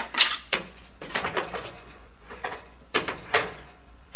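Hydraulic lift cylinder of a skid steer clanking and knocking as its rod is pushed in by hand: a run of sharp, irregular metallic clanks with a short ring, some coming in quick clusters.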